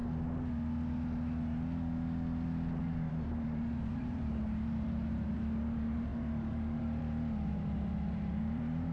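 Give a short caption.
Off-road vehicle engine running under load on a trail at a steady pitch. The pitch briefly dips and climbs back several times as the throttle is let off and opened again.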